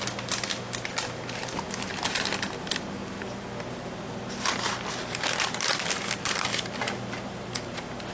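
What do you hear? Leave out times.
Paper crinkling and rustling in irregular bursts as burgers are handled into paper sleeves.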